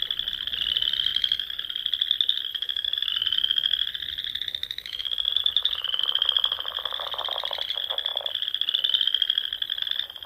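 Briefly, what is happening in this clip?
Frogs calling.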